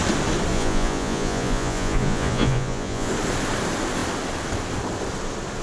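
Loud, steady rush of whitewater from a river rapid around an inflatable raft, swollen and fast after heavy rain, with wind buffeting the microphone.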